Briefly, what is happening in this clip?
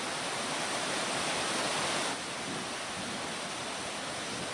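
A pond fountain's jets falling and splashing onto the water: a steady rushing spray noise.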